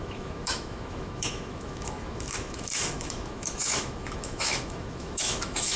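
Close-miked eating of king crab legs: about nine short, sharp, wet clicks and smacks as meat is bitten and pulled from the shell, the loudest about two and a half seconds in.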